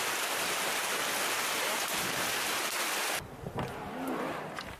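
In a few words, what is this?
water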